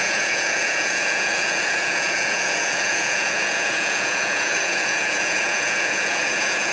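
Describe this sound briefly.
Gas blowtorch flame burning steadily as it heats a copper model boiler shell for silver soldering.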